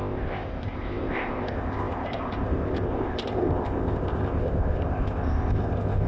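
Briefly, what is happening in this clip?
Boeing 767-300's twin jet engines on landing approach.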